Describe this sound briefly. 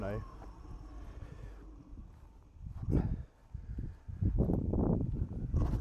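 Onboard-camera sound of an ARRMA Kraton 8S RC truck driving over gravel.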